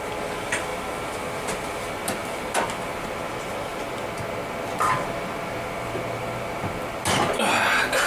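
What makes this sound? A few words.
engine parts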